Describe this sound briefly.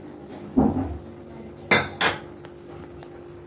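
Steel kitchen utensils clinking and knocking as ghee is tipped from a bowl into a steel kadhai.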